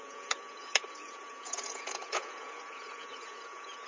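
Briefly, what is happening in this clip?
Dishes being washed by hand at a kitchen sink: scattered short clinks and knocks of dishes and utensils over a faint steady hum.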